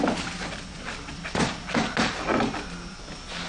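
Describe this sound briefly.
Knocks and clatter of plastic form rails and foam panels of an insulated concrete form corner being handled on a worktable.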